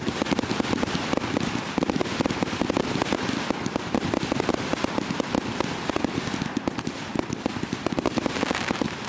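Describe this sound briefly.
Aerial fireworks firing in a rapid, dense barrage: a near-continuous crackle of launches and bursting shells, with heavier booms now and then.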